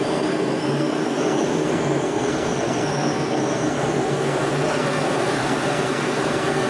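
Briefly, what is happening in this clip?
Steady drone of a jet training aircraft's engine and rushing air, heard from inside the cockpit.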